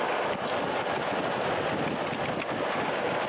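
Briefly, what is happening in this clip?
Steady road and wind noise of a car driving along a rural road, with a few faint clicks and knocks.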